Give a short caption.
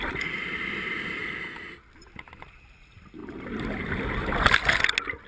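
Scuba diver breathing through an open-circuit regulator.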